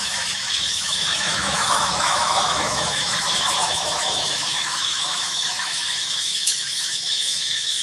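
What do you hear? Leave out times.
A steady, high-pitched drone of insects, with a few faint rustles and soft clicks.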